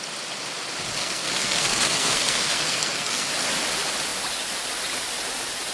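Steady rushing of water from a waterfall and a shallow stream running over rocks, swelling in about a second or two in.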